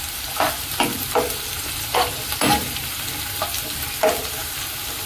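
Chopped onion sautéing in oil in a nonstick frying pan: a steady sizzle, with a metal spoon scraping and tapping against the pan about seven times as the onion is stirred, the loudest stroke about halfway through.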